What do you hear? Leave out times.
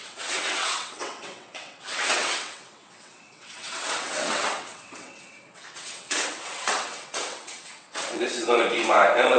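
A cardboard shipping box being opened by hand: flaps pulled open and packing pulled out.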